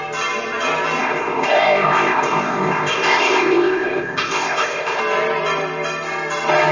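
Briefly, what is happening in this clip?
Church bells swung full circle in the Spanish volteo style, several bells striking in dense, overlapping peals.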